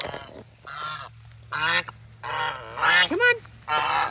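Domestic geese honking: a string of short calls that grow louder toward the end, the loudest a rising-then-falling honk about three and a half seconds in.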